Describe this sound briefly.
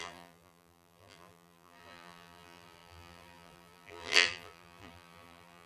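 Light handling noise of multimeter probes and wires being held against the mixer grinder's wire terminals, with two short sharp scrapes.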